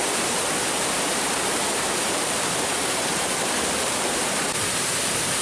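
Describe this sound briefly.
Water rushing and splashing over boulders in a rocky stream's small cascades and waterfall: a loud, steady rush whose tone shifts slightly a few times.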